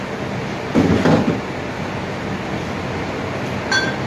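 Kitchen handling sounds over a steady hiss: a couple of sharp knocks about a second in, then a brief ringing glass clink about three and a half seconds in as a bottle is taken down from a crowded shelf.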